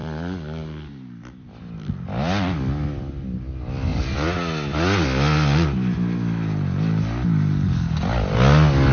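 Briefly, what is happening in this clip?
Dirt bike engine revving hard and backing off over and over, its pitch climbing and dropping through the gears as it is ridden around a motocross track.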